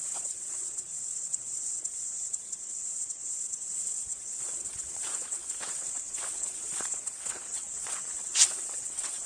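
A steady, high-pitched insect chorus, with irregular footsteps crunching on a gravel driveway. One louder step comes a little before the end.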